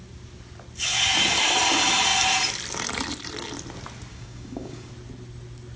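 Bathroom sink faucet with wrist-blade lever handles turned on: water comes on suddenly about half a second in and splashes into the basin in a strong stream for a couple of seconds, then eases to a thin stream and stops as the tap is shut.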